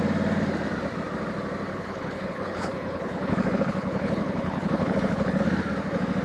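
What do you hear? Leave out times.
2020 Honda Africa Twin's parallel-twin engine running as the motorcycle is ridden along.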